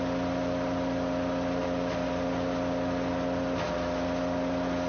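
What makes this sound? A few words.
wood chipper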